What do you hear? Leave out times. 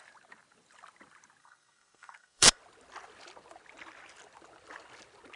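Canoe paddling: water swishing and dripping from paddle strokes, which come and go with short pauses.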